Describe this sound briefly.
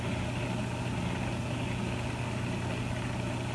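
Steady low hum of aquarium pumps running.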